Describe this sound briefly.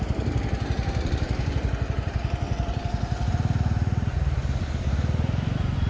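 Motorcycle engine running at low speed and idling in traffic, a steady low engine note.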